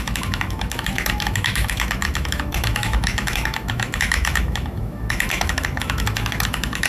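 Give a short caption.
Continuous typing on a Tofu65 mechanical keyboard fitted with Krytox-lubed Gateron Ink Black V2 linear switches, a polycarbonate plate and ePBT keycaps. The keystrokes come in a dense stream, broken by a few short pauses.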